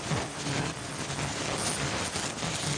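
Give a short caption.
Fully automatic servo-driven KF94 fish-shaped mask production line running at production speed.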